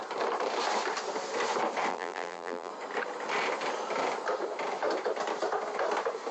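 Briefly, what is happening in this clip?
Continuous scraping, rubbing and knocking of a person squeezing into a household refrigerator and shifting about inside it, body and clothes rubbing against the plastic walls and door, with irregular bumps.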